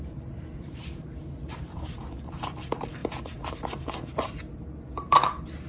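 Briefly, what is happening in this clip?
Plastic spice shaker bottles handled over a crock-pot while seasoning chicken: three sharp clicks and taps.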